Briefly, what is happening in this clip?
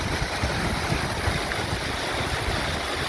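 A rain-swollen creek of muddy floodwater rushing and churning where a side channel pours into it, a steady rushing noise.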